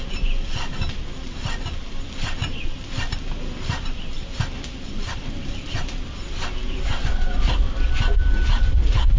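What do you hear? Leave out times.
Metal utensils clinking and scraping against cookware in quick repeated strokes.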